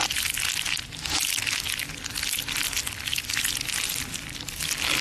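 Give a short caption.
Hands kneading and squeezing a slime mixed with macaroni and cheese powder, giving a dense, crunchy crackling with sharp pops.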